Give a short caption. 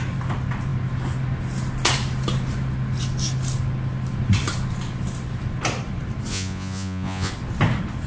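Leafy stems and cut foliage being handled and set into a floral arrangement: irregular short rustles and clicks, over a steady low hum.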